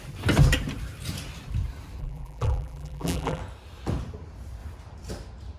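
Wooden interior door being opened by its lever handle: one sharp clunk about half a second in, followed by a few softer knocks and thumps.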